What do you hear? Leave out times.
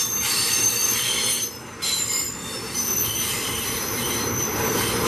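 Loaded iron-ore gondola wagons rolling past, their steel wheels squealing against the rails in several high, shifting tones over a continuous rumble of wheels on track.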